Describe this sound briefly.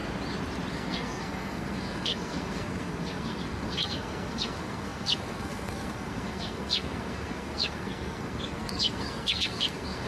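Eurasian tree sparrows giving short, scattered chirps.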